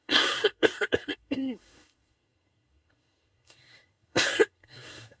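A woman coughing in fits, which she puts down to acid reflux: a quick run of several coughs in the first two seconds, then two more harsh coughs near the end.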